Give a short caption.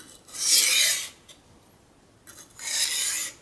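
Carbon steel knife blade drawn across the wet 1000-grit side of a Norton combination whetstone while reprofiling the edge.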